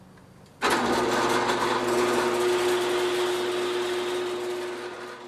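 Floor-standing drill press running with its bit boring a hole in a wooden board: a steady motor hum under the hiss of the cut. It starts suddenly about a second in and tails off near the end.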